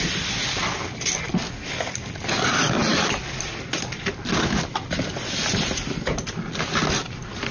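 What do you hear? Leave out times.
Cardboard shipping carton being handled and cut open with a utility knife: scattered knocks and bumps against the table, with cardboard scraping and flaps rustling.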